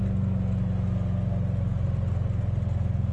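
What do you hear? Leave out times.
Kubota RTV utility vehicle's engine running steadily while driving, heard from inside its cab.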